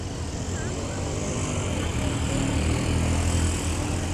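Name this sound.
quad bike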